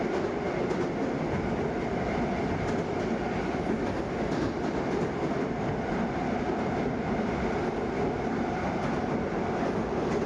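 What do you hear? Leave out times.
Interior running noise of a "Moskva 2024" 81-775.2/776.2/777.2 metro train in motion: a steady, loud rumble of wheels on rail and tunnel noise.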